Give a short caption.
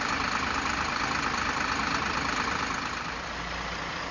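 Hino diesel engine of a rear-engined coach idling steadily, heard close to the rear engine grille.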